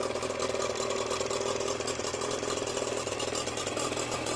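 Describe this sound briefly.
Johnson 50 hp two-stroke outboard motor idling steadily just after starting. It is running out of the water with no cooling water supplied.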